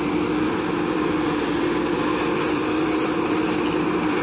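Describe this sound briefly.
JCB 3DX backhoe loader's diesel engine running steadily under hydraulic load while the backhoe digs soil and swings it into a dump truck, a constant drone whose pitch rises and dips slightly as the arm works.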